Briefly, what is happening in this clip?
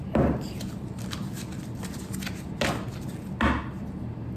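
Four sharp knocks of a tarot card deck and cards against a tabletop, in two pairs.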